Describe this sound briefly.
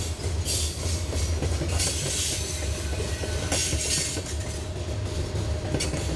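Freight cars of a mixed freight train rolling past: a steady low rumble of steel wheels with sharp clicks over the rail joints.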